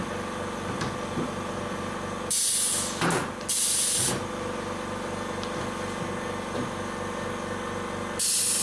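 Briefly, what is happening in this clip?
Handheld pneumatic notcher punching aluminium composite panel: each stroke is a hiss of compressed air, a sharp snap of the punch.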